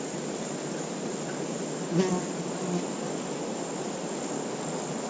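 Insects trilling steadily, one continuous high-pitched buzz, with a short faint sound about two seconds in.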